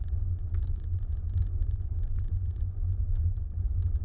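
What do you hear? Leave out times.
Piper PA-28 Archer II's four-cylinder Lycoming engine and propeller running steadily at low power, a deep drone heard from inside the cabin as the plane taxis on the ground.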